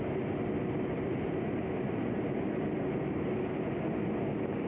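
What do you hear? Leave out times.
Cabin noise of an Airbus A320 in flight, heard from a seat just ahead of the right engine: a steady, loud rush of IAE V2500 turbofan and airflow noise with a faint steady hum.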